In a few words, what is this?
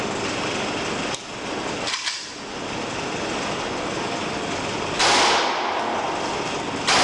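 rifle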